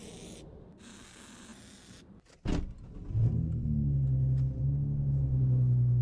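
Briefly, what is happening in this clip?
Short hissing bursts from an aerosol lubricant spray can, among a few sharp clicks.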